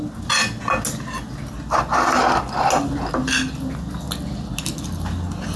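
Metal spoon clinking and scraping against a glass bowl while scooping up rice: several short clicks, with a longer scrape about two seconds in.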